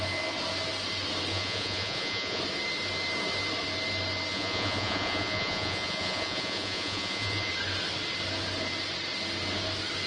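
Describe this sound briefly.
Linax K-30ENV electric concrete floor grinder running steadily, its rotating head grinding the concrete floor, together with the rush of its dust-collector vacuum. A steady high whine runs through the noise.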